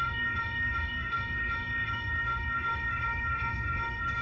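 Railroad grade-crossing warning bell ringing rapidly, about four strikes a second, each strike ringing on, over a steady low rumble.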